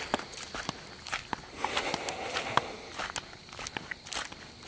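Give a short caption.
Footsteps of a person walking at an uneven pace, with a faint steady high tone underneath.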